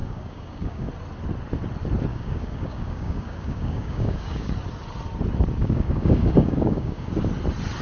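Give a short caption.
Steady road traffic noise from cars passing on a multi-lane road alongside.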